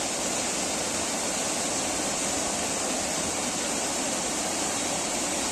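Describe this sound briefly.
Steady rushing of water falling over a small waterfall.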